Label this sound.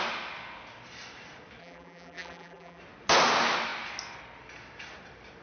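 pistol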